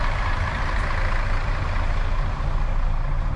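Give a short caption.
Steady driving noise of a car at road speed: low engine and tyre rumble with wind rushing over a hood-mounted microphone.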